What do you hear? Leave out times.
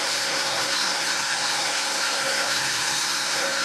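Hand-held angle grinder grinding steel, a steady high whine over harsh grinding noise.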